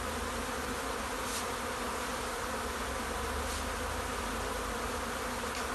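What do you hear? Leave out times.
A honey bee swarm buzzing: a faint, steady hum of many bees in flight around the hive box they are being settled into.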